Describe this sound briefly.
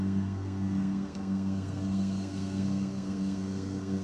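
A steady low mechanical hum made of several even tones, holding level throughout, like a motor or fan running in the workshop.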